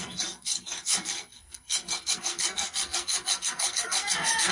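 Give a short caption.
Hacksaw cutting through the steel hub of an old electric fan's wire guard.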